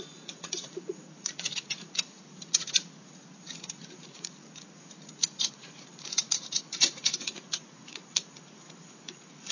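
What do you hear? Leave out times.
Small metallic clicks and clinks, irregular and scattered, as a wire clamp ring is fitted around the rim of a wet-niche pool light fixture and its lens, over a steady low hum.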